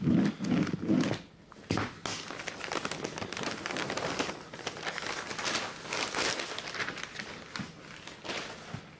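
Newspaper crinkling and rustling in many short crackles as the sheet is rubbed with a hard roller over an inked collagraph plate and handled.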